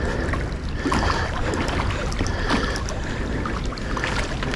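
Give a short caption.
Wind buffeting the microphone as a steady low rumble, with scattered light clicks and the splashing of a hooked sea bass being drawn through shallow water onto pebbles.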